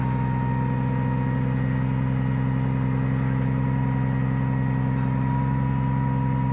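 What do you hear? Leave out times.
Log truck's engine running steadily to drive its knuckle-boom log loader, with a thin steady whine over the engine.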